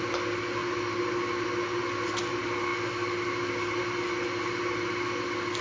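Steady machine hum, with a few faint light ticks.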